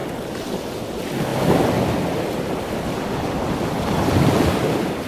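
Rushing water noise, a steady wash that swells and eases about three times.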